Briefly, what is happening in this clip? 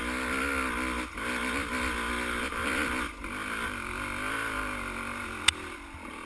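Dirt bike engine running on a trail ride, its pitch rising and falling as the throttle is worked.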